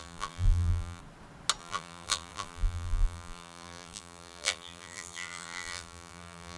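Hand tools being handled around the engine: a run of sharp, irregular metallic clicks and clinks with a few dull low knocks, as the torque wrench and spark plug socket are worked off the freshly torqued plug.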